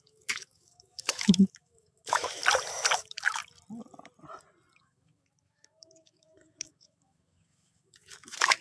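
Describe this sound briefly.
A hooked fish thrashing and splashing at the water surface in a run of short bursts.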